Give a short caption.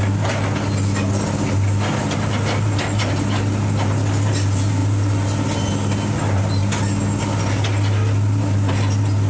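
Komatsu PC200-8 hydraulic excavator's six-cylinder diesel engine running steadily with a deep hum, with scattered clanks and clicks as the machine works.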